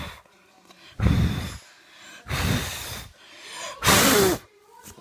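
Four loud breathy puffs close to the microphone, each about half a second long and roughly a second and a half apart. The last ends in a falling voiced sigh.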